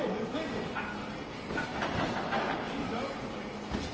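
Two boxers sparring: feet shuffling and thudding on the ring floor and gloves striking, with a sharp thump near the end, over indistinct voices.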